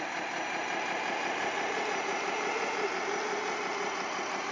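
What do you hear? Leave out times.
RC semi truck running with a steady, idling-engine-like hum that pulses fast and evenly.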